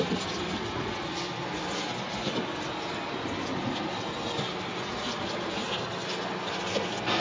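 Steady background hum of a food-stall kitchen, with a few light knocks from hands working at the counter, the sharpest just after the start and two more near the end.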